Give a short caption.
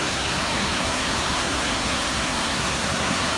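Waterfall cascading over rock ledges into a pool.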